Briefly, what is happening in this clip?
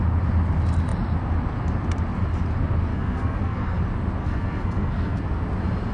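Steady roar of road traffic from the freeway overpass.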